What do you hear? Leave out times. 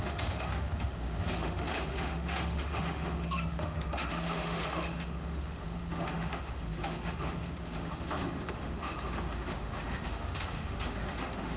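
Diesel engines of Sumitomo SH210 hydraulic excavators running steadily while they dig and load a dump truck, with clatter and knocks of rock and laterite soil scraping and dropping.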